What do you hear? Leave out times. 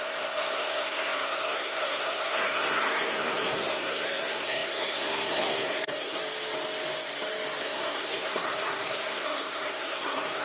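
Kortex KTX-R5D electric pressure washer running, its 1.8 kW motor and pump giving a steady whine under the hiss of the high-pressure water jet spraying mud off a car's lower door and sill.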